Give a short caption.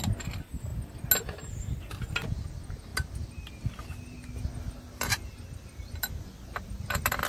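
Irregular metal clicks and clinks of bolts and tools being handled against a tractor's rear hydraulic remote valve stack while its bolts are swapped for longer studs.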